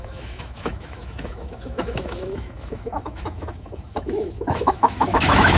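Chickens clucking faintly, then breaking into loud squawking and commotion about four and a half seconds in as a hand net is swept down over them.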